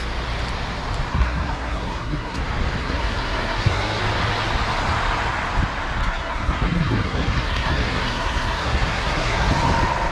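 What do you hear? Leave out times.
Steady background noise, a low rumble with a hiss above it, running evenly throughout.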